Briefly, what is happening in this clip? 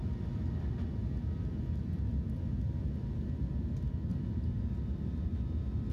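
Boeing 737 jet engines spooling up to takeoff thrust, heard from inside the passenger cabin.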